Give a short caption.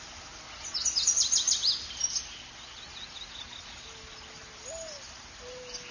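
Birdsong.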